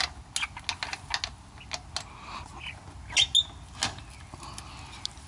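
Scattered clicks and clacks of a black metal slide-bolt latch being worked on a wooden chicken-coop door, with two louder clacks a little over three seconds in.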